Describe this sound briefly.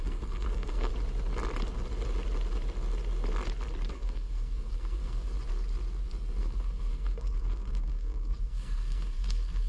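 Wind rumbling on a handlebar-mounted camera's microphone over the rolling noise of a road bike, with scattered short ticks of grit and jolts from a rough gravel track.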